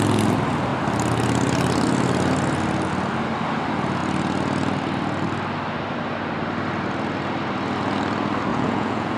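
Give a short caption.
Jet engines of a Boeing 777-300ER (GE90 turbofans) at takeoff thrust.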